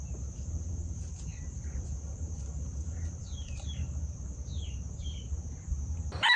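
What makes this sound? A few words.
rooster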